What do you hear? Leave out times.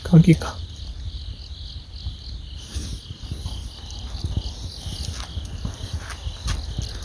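Autumn insects trilling steadily, with scattered footsteps on a path.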